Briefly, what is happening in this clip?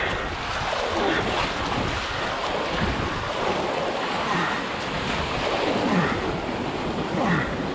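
Sea surf surging and washing around rocks and a kayak, with splashing from paddle strokes and wind buffeting the microphone.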